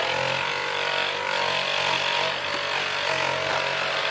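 Small electric bench polishing machine running steadily, its cloth buffing wheel spinning with a constant hum while an akar bahar coral bangle is held against it and polished with compound.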